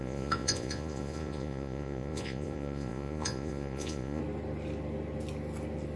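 Scattered small clicks and taps of fingers picking at shrimp on a ceramic plate, with a sharper pair of clicks about half a second in, over a steady low hum.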